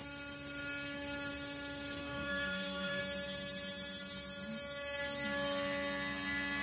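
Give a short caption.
Water-cooled 1.5 kW CNC router spindle driving a quarter-inch three-flute carbide end mill through aluminium plate: a steady whine with several pitches over the hiss of the cut.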